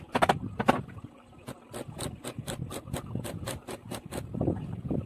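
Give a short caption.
Stick (arc) welding on a steel door frame: the arc crackles and spits in quick irregular clicks.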